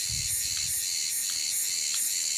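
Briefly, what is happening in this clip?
Tropical insect chorus: a steady shrill high-pitched drone.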